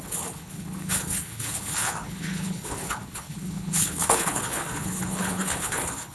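Domestic longhair cat purring, a low rumble that swells and eases with each breath, with scattered light taps and clatters of a ping pong ball against the bathtub.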